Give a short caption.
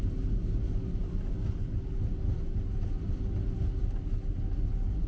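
Cabin noise of a Boeing 777-300ER taxiing on its GE90 engines: a steady low rumble with a faint steady whine above it.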